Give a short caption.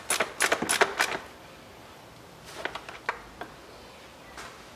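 A ratchet wrench clicking in short strokes with metal clinks as a small bolt is tightened by hand.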